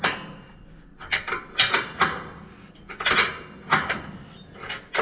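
Hand wrench turning a bolt in short strokes, metal clicking and scraping in quick clusters about once a second as the wrench swings and is reset: the bracket bolt on a no-till drill being tightened.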